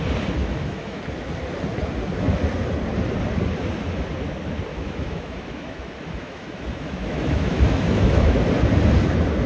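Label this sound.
waves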